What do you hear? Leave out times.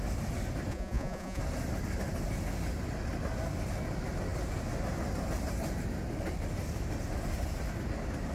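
Covered hopper cars of a freight grain train rolling past close by: steady rolling noise of steel wheels on the rails, with clickety-clack over the rail joints.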